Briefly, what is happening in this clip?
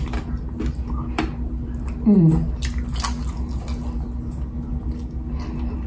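Close-up mouth sounds of a person eating fried fish: soft chewing, lip smacks and small wet clicks.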